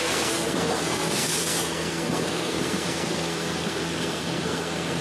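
Sailing yacht pounding through rough sea, heard from under the spray hood: waves and spray hiss over the boat in surges, right at the start, about one and a half seconds in and near the end, over a steady low drone.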